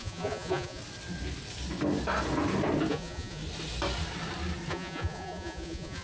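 Food sizzling in frying pans over a cooking fire, with a metal ladle clanking and scraping against a wok as it is stirred. The strokes come in a loud cluster about two to three seconds in, with single clanks before and after.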